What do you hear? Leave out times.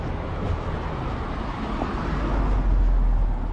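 Road traffic on a city street.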